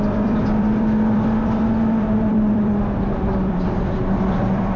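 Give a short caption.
Renault Clio N3 rally car's naturally aspirated 2.0-litre four-cylinder engine, heard from inside the cabin and driven hard.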